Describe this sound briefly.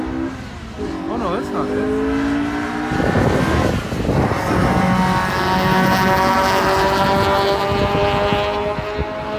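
Street-legal drag cars running the quarter-mile: engines revving up under hard acceleration.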